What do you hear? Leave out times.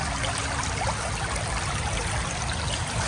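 Shallow creek water running over rocks in a small riffle, a steady rushing trickle with no break.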